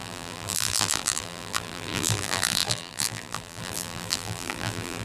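Washi tape being pulled off its roll and pressed down onto a paper planner page by hand: short, crisp clicks and ticks in a few quick clusters.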